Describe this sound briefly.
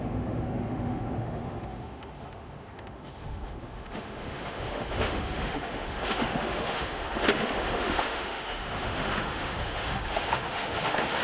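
Outboard motor of a bass boat running across choppy water, with wind and splashing spray.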